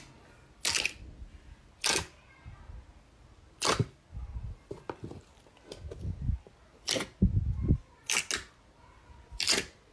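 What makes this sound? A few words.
slime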